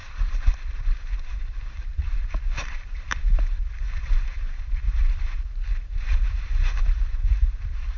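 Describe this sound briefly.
Wind rumble and rubbing noise on a camera mounted on a playing dog's back.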